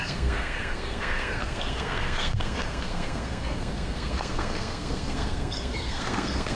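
A bird calling: a run of four short calls, each falling in pitch, over the first two and a half seconds, then a single low thump. Fainter short calls and clicks follow.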